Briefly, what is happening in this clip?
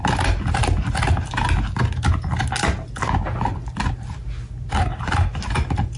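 German shorthaired pointer gnawing and chewing an air-dried whole pig foot: irregular crunches and wet chewing clicks as her teeth work at the hard hoof and skin.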